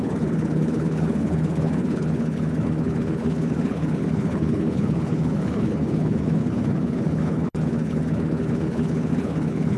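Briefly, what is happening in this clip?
Sikorsky HH-60W helicopter's twin turboshaft engines and rotor running, a dense steady noise with a low engine hum.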